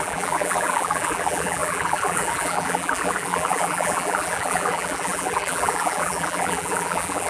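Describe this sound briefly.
A small rocky stream running over little cascades between boulders, a steady rushing and splashing of water.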